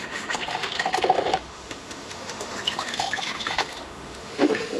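Grape-flavoured Red Bull being poured from the can into cups, splashing and fizzing, in about three short pours.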